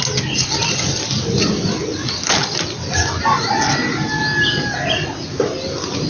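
A quiet background with a few faint, short bird chirps, and one sharp snap about two seconds in as a ripe passion fruit (lilikoi, Passiflora laurifolia) is picked from the vine.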